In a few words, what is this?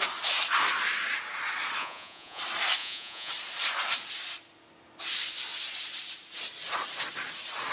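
air blow gun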